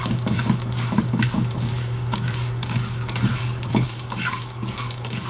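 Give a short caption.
Wooden spatula stirring and scraping dry spice seeds (coriander and sesame) as they toast in a nonstick frying pan: a steady run of small scrapes, rattles and light crackles, over a steady low hum.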